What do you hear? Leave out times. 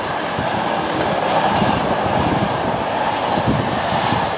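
Class 88 locomotive arriving with a long container freight train.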